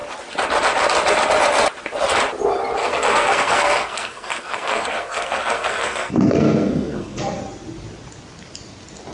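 Metal cake spatula scraping over whipped cream on a turning cake stand: rapid runs of small clicks and scrapes in short edited pieces that cut off abruptly, with a sharp knock about six seconds in and quieter handling near the end.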